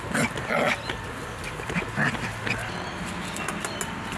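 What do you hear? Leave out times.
Mini doodle puppies (Bordoodle x cavoodle cross) giving short, high yips and barks, about six in all.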